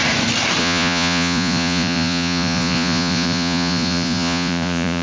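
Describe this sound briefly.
Building demolition in progress.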